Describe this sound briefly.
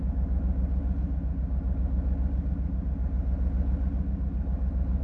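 Soviet M62 diesel locomotive's two-stroke V12 diesel engine idling steadily, with a fast, even beat.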